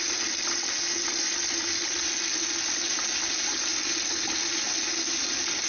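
Bathroom tap running steadily, a constant hiss of water with a faint low hum underneath.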